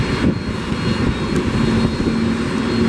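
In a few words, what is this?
jet engine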